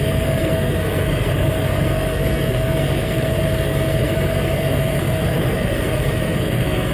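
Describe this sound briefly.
Case tractor's diesel engine running steadily as it drives along pushing a front snow plough blade, heard from inside the cab.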